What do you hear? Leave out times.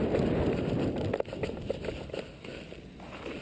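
A person running across a dirt lot, with wind rumbling on the microphone.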